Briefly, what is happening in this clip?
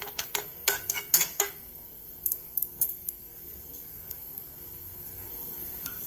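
Chopsticks clicking and scraping against a nonstick frying pan in quick runs of taps as minced garlic is stirred in oil.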